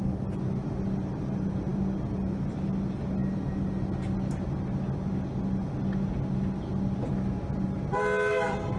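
Steady hum of an electric suburban train standing at the platform. About eight seconds in, a train horn gives one short blast of about half a second.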